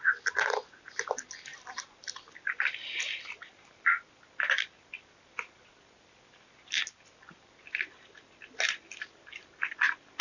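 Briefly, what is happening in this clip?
Cats eating food from plastic bowls, the nearest one chewing close to the microphone.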